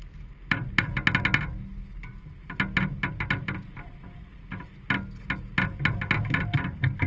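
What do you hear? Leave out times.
Wind and water noise aboard a sailboat under sail.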